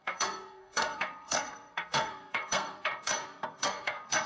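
A hammer strikes the steel steering knuckle and ball-joint parts of a Jeep Wrangler JL front axle in a rapid series of blows, about three a second, some louder than others. Each blow rings briefly with a metallic clang.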